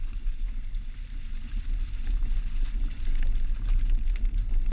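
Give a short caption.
Jeep driving, heard from a camera on its driver-side mirror: heavy wind buffeting on the microphone, with engine and tyre rumble underneath.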